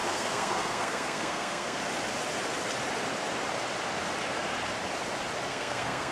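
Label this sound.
ocean waves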